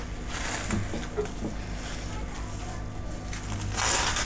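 Plastic cling film crinkling and rustling as it is peeled back off a dish of frozen ice cream, a little louder near the end.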